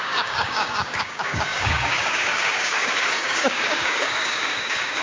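Live comedy-club audience applauding and laughing together in a steady wash of clapping.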